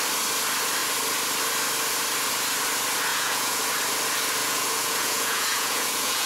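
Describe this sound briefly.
A pressure washer running steadily: a constant motor hum under the loud hiss of its high-pressure water jet spraying against the rice transplanter's metal frame and planting unit.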